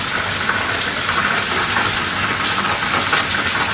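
A steady, even hiss of background noise, with no clear events in it.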